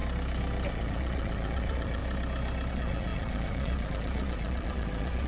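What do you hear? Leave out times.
Diesel engine of a 1981 Case 995 David Brown tractor running steadily at a constant speed.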